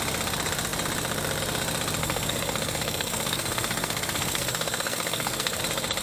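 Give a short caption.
Pneumatic impact wrench hammering steadily on a gear puller's centre bolt, forcing a heat-treated, seized drive pulley off a lawn tractor transaxle shaft.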